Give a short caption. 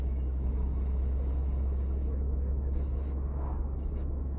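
Steady low rumble of engine and tyre noise inside a moving car's cabin.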